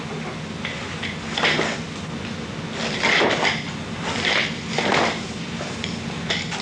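Nunchaku being swung in a kata: several short swishes through the air, about a second apart, with clacks of the sticks, over a steady background hiss.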